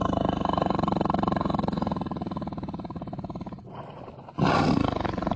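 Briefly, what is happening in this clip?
Jaguar growling in separate calls. First comes a quick run of short grunts.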